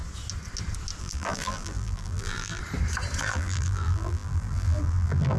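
Light clicks and rattles of hands handling parts and tools in a truck's engine bay, starting after a brief silence, over a steady low rumble that grows louder toward the end.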